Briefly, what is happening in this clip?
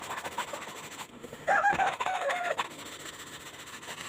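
Chickens clucking.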